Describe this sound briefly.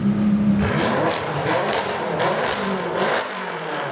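Twin-turbo V8 engines of BMW M6 coupes and Gran Coupes revving and accelerating away, loud, the engine pitch rising and falling again and again. Several separate passes follow one another, each cut off abruptly.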